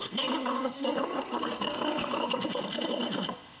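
A man's voice, vocalising or speaking rapidly without words the recogniser could make out, breaking off about three and a half seconds in.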